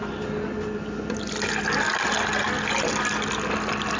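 Hot, boiled-down watermelon juice poured from a mug over ice in a tall glass. A splashing trickle starts about one and a half seconds in, with a few sharp clicks among it.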